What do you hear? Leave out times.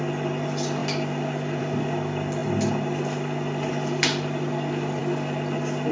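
Scattered clicks and taps of a screwdriver working the screws and metal chassis of a Sharp 939 cassette deck mechanism as its remaining screws are fastened, over a steady low hum.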